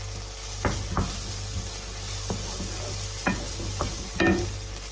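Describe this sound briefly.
Chopped vegetables sizzling in hot oil in a frying pan while a wooden spoon stirs them, with about six sharp knocks of spoon on pan.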